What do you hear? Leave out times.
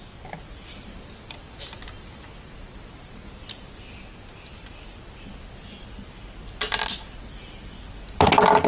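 LEGO plastic pieces clicking and knocking as a clawed leg section is handled and fitted onto a LEGO T. rex skeleton: a few faint ticks.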